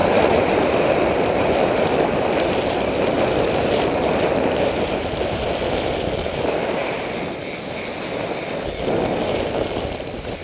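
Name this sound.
wind noise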